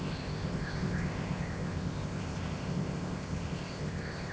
near Allrath, Germany - Whistling windgenerator
Wind generators are a green face of energy production in this area otherwise dominated by huge opencast brown coal mines and associated power stations. All are owned by the company RWE AG, one of the big five European energy companies. Each wind generator has different sound. This one has a characteristic whistle the acoustics of which are weird. The sound can only be heard in certain spots, not necessarily those closest to the turbine.